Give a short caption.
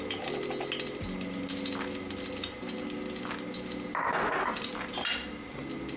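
Cooking oil heating in a stainless steel sauté pan on a gas burner, crackling and spitting lightly.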